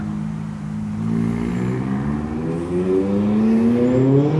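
Car engine running, then accelerating, its note rising steadily from about a second in.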